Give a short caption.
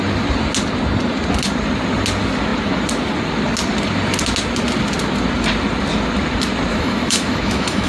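Charcoal barbecue fire crackling.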